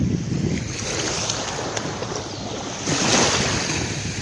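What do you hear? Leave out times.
Small waves washing up on a sandy beach.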